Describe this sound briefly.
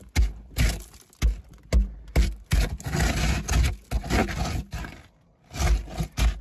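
Work boots stepping and scuffing on loose dirt and the broken top of a concrete foundation pier in a dug-out hole: an irregular run of scrapes with dull thumps.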